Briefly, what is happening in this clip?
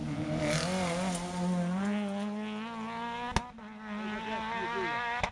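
Rally car engines at full throttle, the pitch of one climbing as it accelerates.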